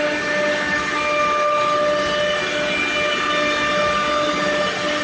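CNC router spindle cutting a wood panel: a steady, several-toned machine whine over a rushing noise, the tones swelling and fading slightly as the cutter moves through the board.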